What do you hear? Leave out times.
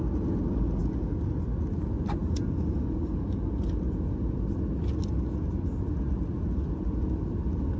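Inside the cabin of a Boeing 737-800 taxiing, a steady low rumble from the CFM56 engines at taxi power and the wheels rolling on the pavement, with a few light clicks.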